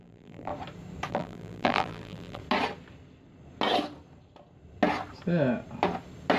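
A spatula scraping and stirring thick blended peanut sauce in a wok, in separate scrapes about once a second against the pan. The sauce is a stiff paste, like clay, being cooked down.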